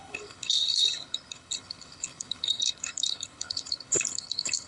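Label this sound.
cat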